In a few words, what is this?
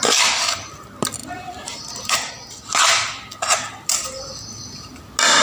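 spoon and pot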